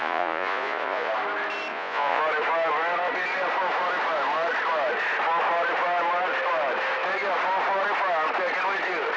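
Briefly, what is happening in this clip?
Men's voices over a CB radio on channel 28 (27.285 MHz), carried in by distant skip and mixed with static.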